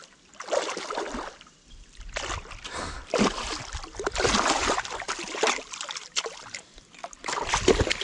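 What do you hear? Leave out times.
Water splashing in repeated bursts with short pauses as a hooked sooty grunter thrashes at the surface of shallow water.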